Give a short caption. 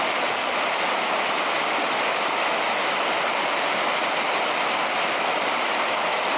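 Shallow, stony river rushing steadily over a riffle of boulders and cobbles.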